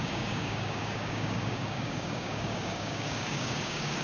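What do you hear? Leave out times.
Micro gas turbine of an indoor model jet running in flight: a steady rushing noise with a thin high whine that drifts slightly in pitch.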